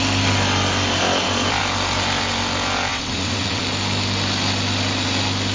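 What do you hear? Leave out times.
An electric motor drives a spinning abrasive wheel, which grinds steadily against a taped workpiece with a constant hum.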